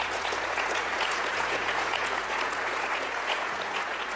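Conference hall audience applauding: clapping swells quickly just after the start and then holds steady.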